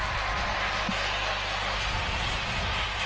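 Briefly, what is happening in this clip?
Trackside sound during a greyhound race.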